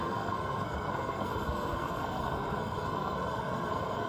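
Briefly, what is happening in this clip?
Fish frying in hot grease in an outdoor fish cooker: a steady sizzle with the burner's rush beneath it.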